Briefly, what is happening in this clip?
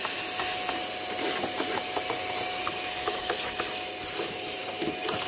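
Vacuum cleaner running steadily with a constant whine, its hose sucking up rust flakes and dirt that tick and rattle in the nozzle with scattered small clicks.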